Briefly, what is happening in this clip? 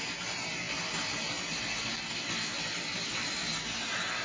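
Fiber laser cutting machine slicing through 60 mm carbon steel plate: a steady hiss from the cut, with a fine rattling crackle.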